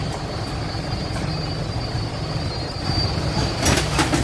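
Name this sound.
machine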